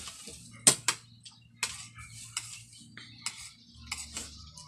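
Spoons and forks clinking and scraping against plates during a meal, a scatter of short sharp clinks with the loudest about a second in.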